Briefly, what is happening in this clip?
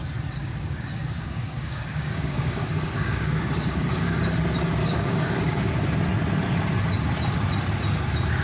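Diesel locomotive hauling an express passenger train, its engine running under power as the train approaches.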